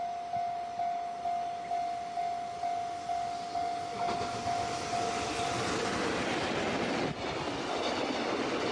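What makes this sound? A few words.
freight train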